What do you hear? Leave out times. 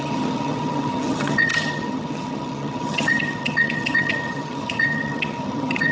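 ATM keypad beeping as keys are pressed.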